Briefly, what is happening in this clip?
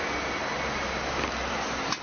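Hong Kong double-decker tram running along street track, heard from inside the upper deck: a steady rumble and rattle of the car and its wheels on the rails.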